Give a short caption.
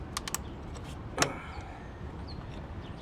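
Scattered sharp clicks and knocks of a rubber breather hose being worked off its plastic fitting on a VQ35 V6, with a steady low rumble underneath.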